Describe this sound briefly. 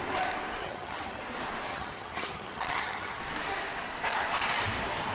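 Rink sound from an ice hockey game: scattered sharp clacks of sticks and puck.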